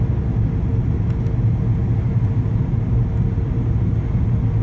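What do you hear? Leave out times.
Steady cabin noise inside an Airbus A340-600 on approach: the low, even rumble of its four Rolls-Royce Trent 500 engines and air rushing past the fuselage, with a steady hum above it.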